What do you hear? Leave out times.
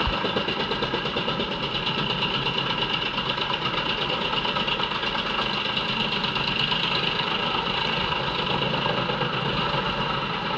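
JENZ HEM 593-R truck-mounted drum chipper running under load, chipping poplar logs fed in by its crane while chips blow out of the discharge spout. It is a steady, loud mechanical din.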